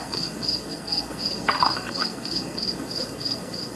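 Cricket chirping in a steady high-pitched series, about four chirps a second, with a brief louder noise a little under two seconds in.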